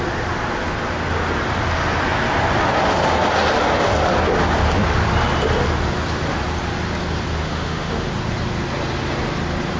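Steady low workshop background hum, with a broad rush of noise that swells and fades about two and a half to four and a half seconds in.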